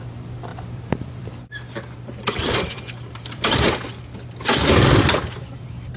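Recoil pull-starter of a Briggs & Stratton lawn mower engine being yanked four times, a rasping whirr with each pull about a second apart, the third the longest and loudest. The engine, primed with starter fluid, cranks but does not start.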